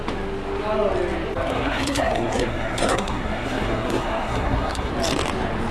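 Crispy fries being chewed close to a clip-on microphone, with a few sharp crunches about two to three seconds in and again near the end, over murmuring background voices.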